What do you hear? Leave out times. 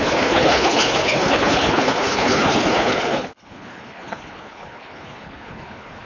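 Long electric-hauled container freight train rolling past close by: a loud, steady rumble of wheels on rail with a rapid, continuous clickety-clack of wheels over rail joints.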